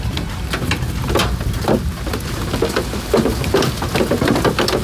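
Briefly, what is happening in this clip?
Scattered light clicks and rattles of plastic wiring connectors and clips being worked loose from a car's battery tray, over a steady low rumble.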